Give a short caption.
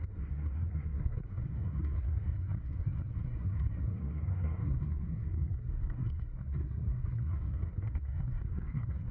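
Peugeot 206 XS rally car's engine pulling hard at high revs on gravel, heard from inside the cabin, with stones rattling against the car.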